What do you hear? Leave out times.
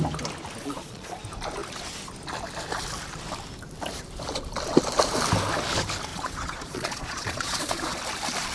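A hooked trout splashing and thrashing at the water's surface beside a boat as it is played in to the landing net.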